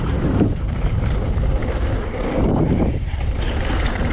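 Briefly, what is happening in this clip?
Steady wind rush on the microphone and tyre noise of a mountain bike riding down a dirt trail, with occasional short knocks and rattles from bumps.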